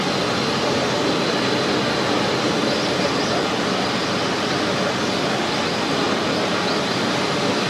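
Steady engine noise with a hiss over it, even in level throughout.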